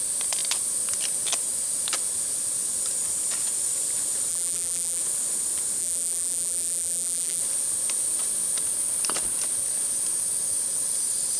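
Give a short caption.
Steady high-pitched chorus of buzzing insects.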